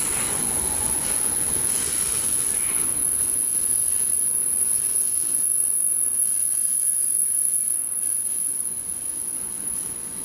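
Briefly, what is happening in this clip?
Union Pacific intermodal freight cars rolling past on the rails, the wheels clicking over the rail joints.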